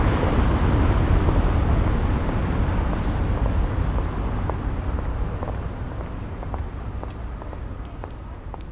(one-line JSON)
{"title": "Berlin: Vermessungspunkt Friedel- / Pflügerstraße - Klangvermessung Kreuzkölln ::: 18.07.2012 ::: 22:52", "date": "2012-07-18 22:52:00", "latitude": "52.49", "longitude": "13.43", "altitude": "40", "timezone": "Europe/Berlin"}